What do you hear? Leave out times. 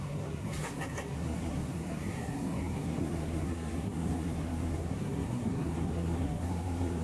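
Motorboat engine running at speed while towing, over the rush of water and wake.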